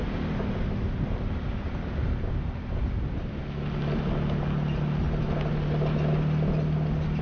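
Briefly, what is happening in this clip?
Ford Raptor pickup driving on a dirt road, heard at a camera mounted on the outside of the truck.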